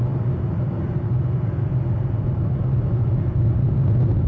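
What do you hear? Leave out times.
Steady low rumble from an outdoor webcam microphone.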